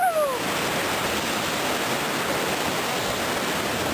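Whitewater rapids rushing and churning loudly around a raft. A short whoop from a rafter rises and falls at the very start.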